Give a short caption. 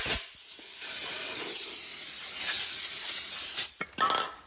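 Compressed-air blow gun blowing out an open engine crankcase.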